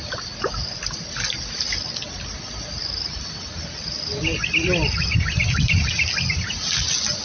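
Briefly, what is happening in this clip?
Insects droning steadily at a high pitch, with faint repeated chirps, over a quiet outdoor background.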